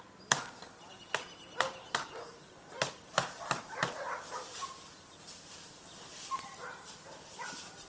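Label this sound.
dog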